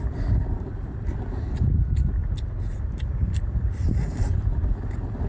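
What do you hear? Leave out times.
Close-up eating sounds of a man picking apart and sucking meat off pieces of cooked turbot, with scattered small clicks and smacks and a few brief sucking hisses, over a steady low background rumble.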